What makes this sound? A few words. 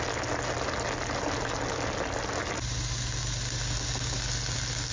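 frying food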